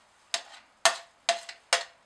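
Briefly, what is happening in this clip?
A few sharp knocks.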